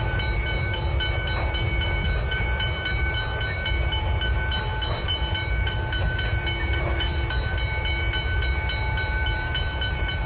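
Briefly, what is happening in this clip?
Railway level crossing warning bells ringing continuously with a rapid, even repeat of ringing tones, over a steady low rumble as the grain train draws away.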